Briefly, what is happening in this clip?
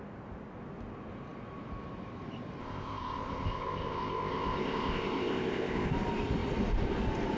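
Koleje Śląskie electric multiple unit running past.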